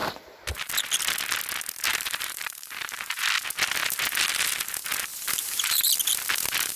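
Footsteps crunching over a dry riverbed of rounded pebbles and cobbles, the stones clicking and grinding against each other underfoot in a quick, irregular patter.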